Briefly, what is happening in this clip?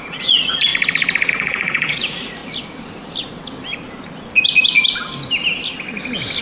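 Forest birds calling: a mix of chirps, trills and whistled notes from several birds.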